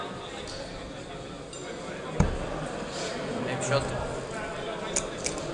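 Murmur of a crowd talking in a large hall, with a dull thud about two and a half seconds in and short light clicks near the end as darts strike and are pulled from a bristle dartboard.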